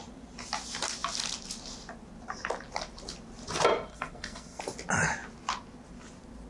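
Papers being handled on a table and a bound volume picked up: paper rustling with scattered knocks, the loudest about three and a half seconds in.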